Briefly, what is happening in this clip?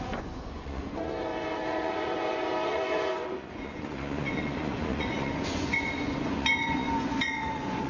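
Freight train rolling past on the rails with steady rumble and clickety-clack of wheels.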